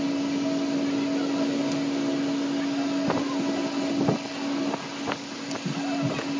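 Bosch GWS 6-100 angle grinder running unloaded with a steady whine, its spindle wobbling on a worn head bearing that has play, with a few light knocks from handling. The whine cuts off abruptly near the end.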